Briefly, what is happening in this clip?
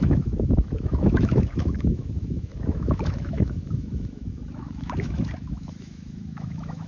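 Water sloshing and splashing in irregular bursts, under a steady low rumble of wind on the microphone.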